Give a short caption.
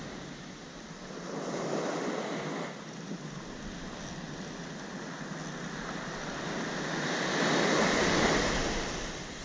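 Surf breaking and washing up the beach.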